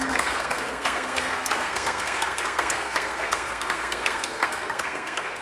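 Audience applauding: many hands clapping at once, dense and steady, thinning out near the end.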